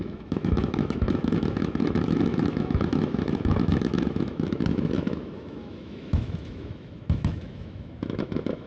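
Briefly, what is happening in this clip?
Aerial fireworks shells bursting.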